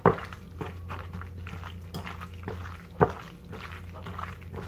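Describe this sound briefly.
Gloved hands squishing and tossing raw chicken pieces in a glass bowl, making irregular wet squelches and a few sharper knocks against the glass, over a steady low hum.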